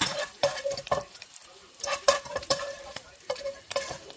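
Wire spider skimmer scraping and knocking against a nonstick wok while scrambled eggs are scooped out, a dozen or so irregular strokes, each ringing briefly. Frying sizzle from the clarified butter in the pan runs underneath.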